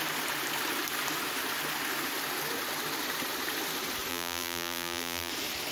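Water running steadily along a concrete irrigation channel, a constant rushing flow.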